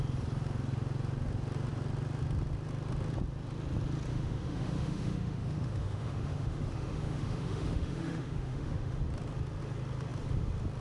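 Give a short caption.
Motorcycle engine running steadily while riding, heard from the bike itself, mixed with wind rushing over the camera microphone as a steady low rumble.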